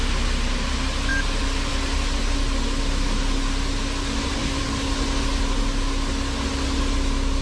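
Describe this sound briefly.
Cruise boat's engines running steadily: a low rumble with a steady hum over a wash of noise.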